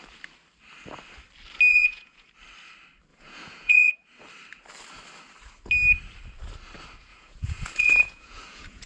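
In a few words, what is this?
beeper collar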